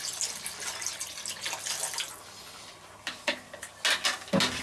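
Broth being poured from a measuring jug into a cast-iron Dutch oven of stew, a steady splashing pour that tails off about two seconds in. A few short knocks and clicks follow near the end.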